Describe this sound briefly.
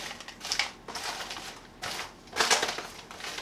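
Caramel-coated popcorn being stirred with a silicone spatula in a disposable aluminium foil pan: irregular crunchy rustling and scraping strokes.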